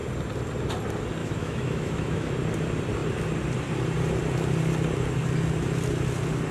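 Vehicle engine running steadily, a low drone that grows a little stronger about one and a half seconds in.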